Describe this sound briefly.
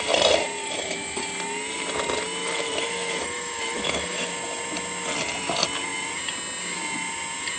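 Kabolite 970 RC hydraulic excavator running, its pump and motor making a steady whine whose pitch dips and rises as the boom and bucket move under load. A few sharp knocks from the bucket working the soil.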